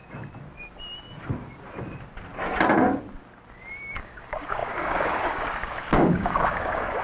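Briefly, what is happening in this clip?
An aluminium canoe being launched and paddled on still water: several hollow knocks on the metal hull, between stretches of paddle strokes splashing and dripping.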